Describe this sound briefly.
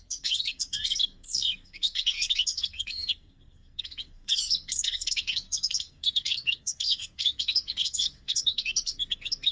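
European goldfinch singing: long runs of rapid, high twittering and trills, broken by a few brief pauses.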